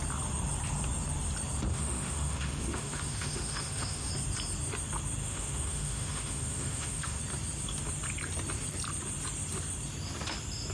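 Steady high-pitched chirring of night insects, with a few faint clicks and taps of a knife and fork against a plastic plate while a steak is cut.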